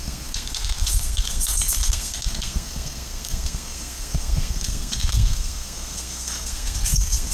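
Typing on a computer keyboard: several short, uneven bursts of keystrokes with pauses between, as a login password and then a terminal command are entered.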